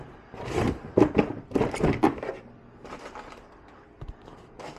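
Cardboard boxes and flaps handled: a cluster of scraping, rustling knocks, loudest in the first half, then a few lighter ones.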